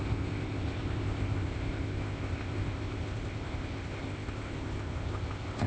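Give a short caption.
Engine of a crane-manipulator truck running steadily at low revs, a deep even hum.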